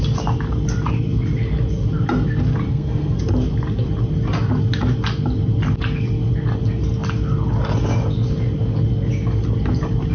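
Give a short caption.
Fingers squeezing and mixing rice with curry on a plate.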